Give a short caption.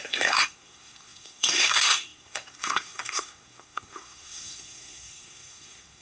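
Small slime add-ins being shaken from plastic packets into glass dishes: packets crinkling, and sequins and tiny beads pattering and clinking against the glass, with scattered light clicks.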